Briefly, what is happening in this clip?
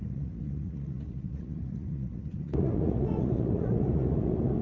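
Airliner cabin noise heard from inside the cabin: a steady low rumble with a hum.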